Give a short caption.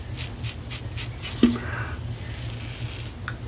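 Blackland Vector single-edge razor with a Feather Pro Super blade scraping through beard stubble on the cheek, faint.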